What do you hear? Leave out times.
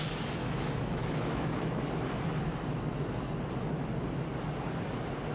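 Steady wind buffeting the microphone over a low rumble, as on an aircraft carrier's open flight deck at sea. It starts abruptly just after the opening.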